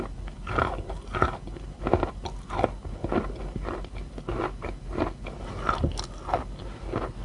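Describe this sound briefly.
Close-up crunching of a block of edible clay, bitten and chewed over and over, the wet crunch of the moistened clay.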